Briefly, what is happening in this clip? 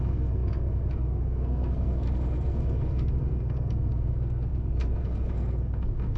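Steady low rumble of a moving bus heard from inside the cabin: engine and road noise with faint, scattered ticks and rattles.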